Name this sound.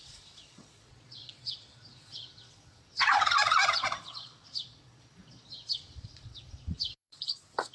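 fowl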